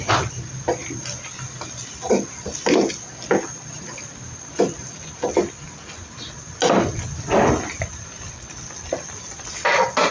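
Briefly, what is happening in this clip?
Wooden spatula and metal spoon stirring chicken feet in a frying pan, with irregular clatters and scrapes against the pan.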